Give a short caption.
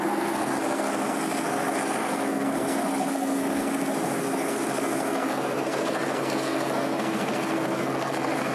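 Robinson R44 light helicopter hovering low and settling onto grass, its piston engine and rotor running steadily and loud.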